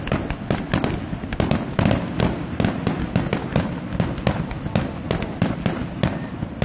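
Aerial fireworks shells bursting in a rapid, irregular string of sharp bangs, about three a second.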